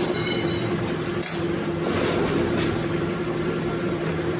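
Sharp metallic clinks of steel tools or parts at a lathe, the loudest about one and a half seconds in with a brief high ring, over a steady machine hum.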